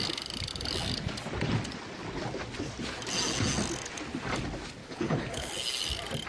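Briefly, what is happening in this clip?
Spinning reel's drag whining in several spurts as a hooked Australian salmon runs and pulls line off.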